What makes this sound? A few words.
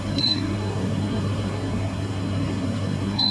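air fryer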